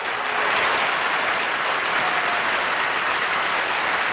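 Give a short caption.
Studio audience applauding as the mystery challenger signs in.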